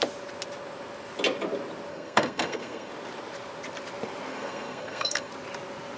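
A few sharp clicks and knocks from an A/C manifold gauge set and its hoses being handled and hung on the raised hood, over a faint steady hum.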